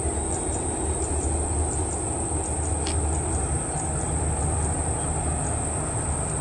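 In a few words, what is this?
turboprop aircraft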